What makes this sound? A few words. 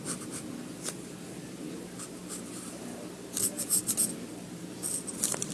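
pencil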